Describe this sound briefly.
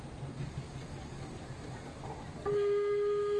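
Steady hiss of working steam engines.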